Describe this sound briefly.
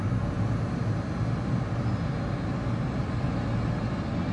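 TRA EMU500 electric multiple unit standing at the platform with a steady low hum.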